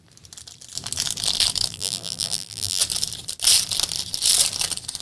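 The wrapper of a Select basketball card pack being torn open and crinkled by hand, starting about a second in, with several sharper rips along the way.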